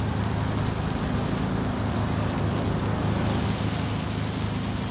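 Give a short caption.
Takoyaki batter sizzling steadily in a griddle, over a low steady hum.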